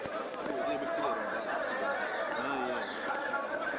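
Several people talking at once: a steady mix of overlapping voices.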